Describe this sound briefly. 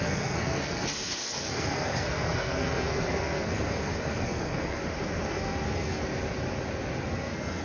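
Steady rumble and rush of a semi truck being fuelled with diesel at a truck-stop pump.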